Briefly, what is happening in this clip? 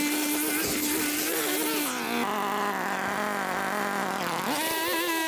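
Small petrol engine of lawn-care equipment running steadily at high speed.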